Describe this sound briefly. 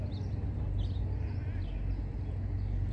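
Small songbirds chirping over and over, many short high calls throughout, over a steady low rumble.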